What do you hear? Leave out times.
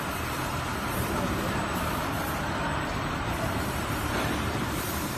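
HSD 320 slitting machine with rotary die-cutting stations running steadily, its label web feeding through the rollers.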